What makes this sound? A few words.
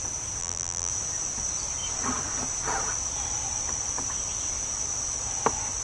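knife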